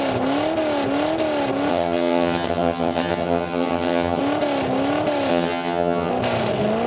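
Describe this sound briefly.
Demolition derby car's engine running loud through upright open exhaust pipes.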